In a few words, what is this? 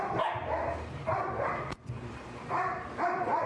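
dog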